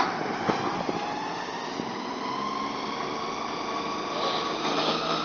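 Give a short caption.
Terex TA30 articulated dump truck running and driving up, its engine and drivetrain giving a whine that rises slowly in pitch.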